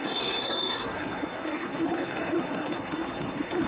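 A child's high-pitched squeal, held for under a second at the start, over the steady scrape and hiss of ice skates on the frozen canal. A faint steady hum runs underneath.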